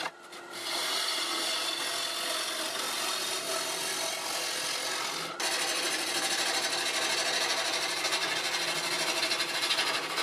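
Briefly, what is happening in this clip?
Gouge cutting a spinning ash bowl blank on a wood lathe: a steady rasping hiss of wood being shaved away, with a low hum underneath.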